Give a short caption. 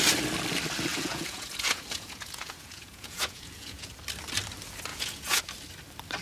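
Toilet flushing.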